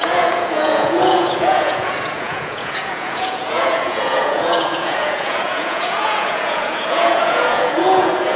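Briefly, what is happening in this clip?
Basketball dribbled on a hardwood court in an arena, a string of short bounces, with voices calling in the background.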